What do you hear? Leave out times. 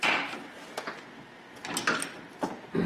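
Wrench work on the 21 mm upper control arm bolts of a truck's front suspension: a few separate metal clicks and knocks.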